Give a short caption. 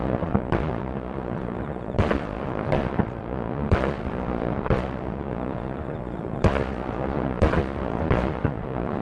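Water-borne star mine fireworks display: shells bursting in quick succession.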